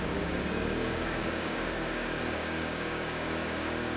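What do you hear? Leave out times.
Two WEN 2000-watt four-stroke inverter generators running side by side.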